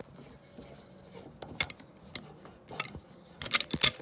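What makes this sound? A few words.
wood and metal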